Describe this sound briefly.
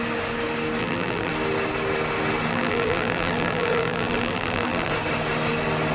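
A machine's engine running steadily over a constant noisy hiss.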